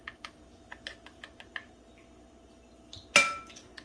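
A measuring spoon scooping ground cinnamon from a spice jar, with a string of light clicks and scrapes, then a little over three seconds in a single sharp, ringing clink against the glass mixing bowl.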